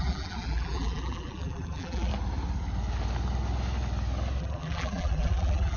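Kubota B2420-based sugarcane-leaf shredder running, its 24 hp three-cylinder diesel engine giving a steady drone.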